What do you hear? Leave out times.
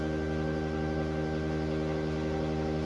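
Motorboat engine running steadily at cruising speed, a constant hum over the hiss of water rushing past the hull.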